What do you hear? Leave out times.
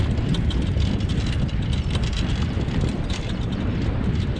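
Steady rumbling of a wheeled rig rolling over a dirt track behind a running four-dog husky team, mixed with wind on the microphone and light scattered ticks.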